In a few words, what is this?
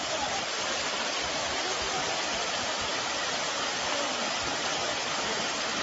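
waterfall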